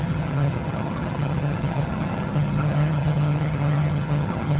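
A low voice talking indistinctly in the background, over a steady hum of noise.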